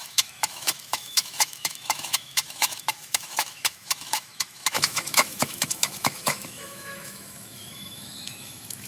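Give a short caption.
Wooden pestle pounding salt and red chilli in a wooden mortar: sharp knocks in bursts.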